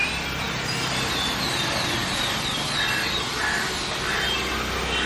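Crows cawing every second or so, with small birds chirping higher up, over a steady low rumble.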